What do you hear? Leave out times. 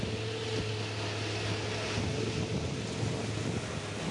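Tractor-driven Haybuster 2650 bale processor running, shredding a hay bale, over the steady drone of the tractor engine.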